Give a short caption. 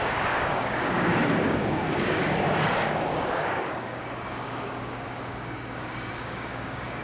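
A Dash 8 Q400 turboprop running after touchdown.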